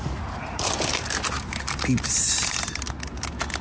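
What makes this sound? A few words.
packaging rustling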